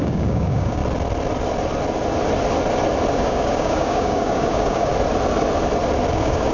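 Helicopter engine and rotor noise heard from inside the cabin through an open door: a steady, unbroken drone.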